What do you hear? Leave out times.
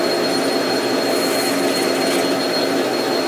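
Metal lathe running steadily with its chuck spinning: a hum of several steady tones from the drive and gearing, with a thin high whine above, while a boring bar takes a light finishing cut in the bore.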